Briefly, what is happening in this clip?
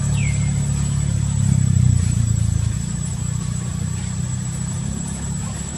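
Low, steady engine hum of an idling vehicle.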